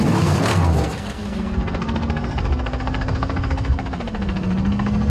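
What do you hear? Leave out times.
Off-road race vehicles' engines on a dirt course. A race truck revs hard and passes close.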